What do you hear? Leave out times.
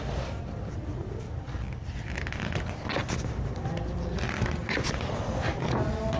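Pages of a picture book being handled and turned.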